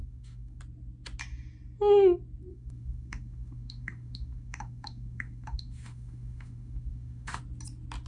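Small plastic clicks from a Nintendo Switch and its Joy-Con being handled, scattered and irregular. A short pitched tone comes about two seconds in, then a run of faint high blips.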